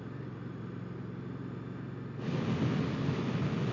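Moto Guzzi V100 Mandello's 1042 cc transverse V-twin running under acceleration, heard from the rider's seat. A little past halfway it turns sharply louder, with a strong rush of wind noise over the engine.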